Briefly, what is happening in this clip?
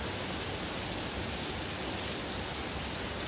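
Rain falling steadily, an even unbroken hiss.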